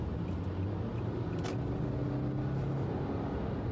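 Steady engine hum and road noise heard from inside a moving car's cabin.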